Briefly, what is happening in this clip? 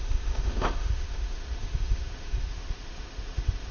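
Wind buffeting the camera's microphone, an irregular low rumble.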